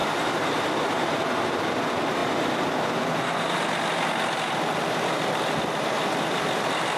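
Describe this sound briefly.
Diesel engine of a 2014 Freightliner Cascadia 113 truck idling steadily, with a steady high whine over the running sound.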